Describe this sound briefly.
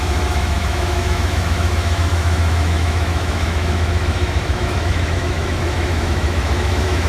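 Amtrak Northeast Regional passenger train passing.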